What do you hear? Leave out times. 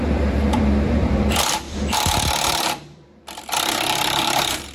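Cordless impact wrench hammering on the pinion nut of a rear axle in three main bursts, with a short blip just before the first.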